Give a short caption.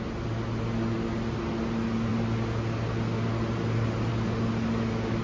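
New York City subway train creeping slowly toward the platform, its steady electric hum and rolling noise growing gradually louder as it nears.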